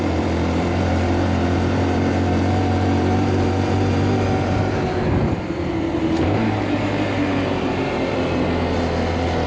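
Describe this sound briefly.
Honda Monkey 125's small single-cylinder four-stroke engine running under load, heard from the rider's seat. Its pitch falls and rises with the throttle.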